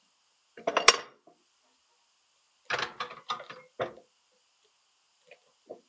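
Steel pipe and the vise of an abrasive chop saw being handled and clamped: a sharp metal knock about a second in, a burst of clatter and clanks around three to four seconds, then a few light taps.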